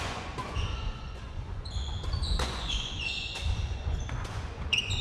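Badminton rally: rackets sharply hitting the shuttlecock, about four hits, each with a short ring in the hall. Between the hits, around the middle, trainers squeak on the wooden court floor in short high chirps.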